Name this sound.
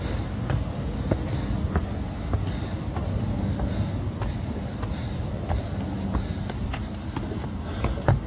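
insect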